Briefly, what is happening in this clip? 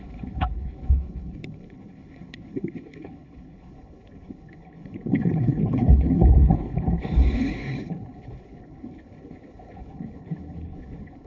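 Scuba diver's breathing through a regulator, heard underwater.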